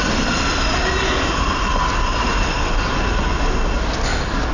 recorded june 4, 2008. - project: "hasenbrot - a private sound diary"